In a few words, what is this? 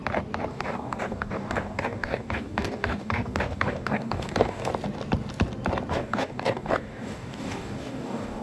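palette knife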